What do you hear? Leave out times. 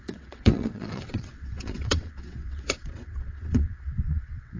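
Handling noise as a portable car-stereo screen and its mount are set in place on a dashboard: several sharp plastic clicks and knocks with rustling and light thumps between them.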